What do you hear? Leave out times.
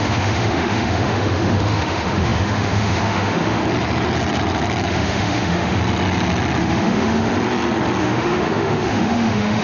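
Engines of full-size demolition derby cars running loud and steady, revving up and down repeatedly.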